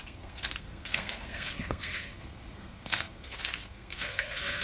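A series of short rustling swishes, irregularly spaced, loudest near the end.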